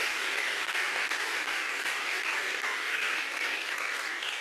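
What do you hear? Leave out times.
Audience applauding.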